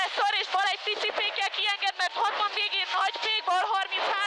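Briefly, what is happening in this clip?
Mostly speech: a co-driver calling rally pace notes in quick succession, with the car's engine and road noise beneath.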